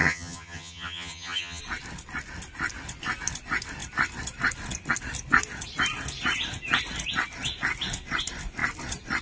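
Vegetables being chopped finely with a blade, the strikes coming in a steady rhythm of about three to four a second.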